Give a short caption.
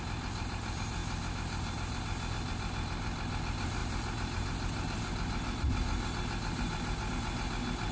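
Sinotruk HOWO 371 dump truck's diesel engine held at raised revs while the hydraulic hoist tips the dump body up, its pitch stepping down.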